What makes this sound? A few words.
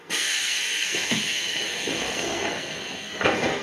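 train air system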